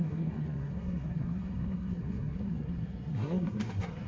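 A car engine running loud and steady, then revved up briefly about three and a half seconds in.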